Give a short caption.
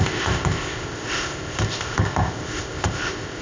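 Computer keyboard keys clicking as text is typed, in short irregular bursts of keystrokes with pauses between them.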